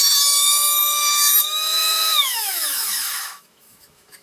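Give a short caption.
Electric woodworking saws cutting oak boards.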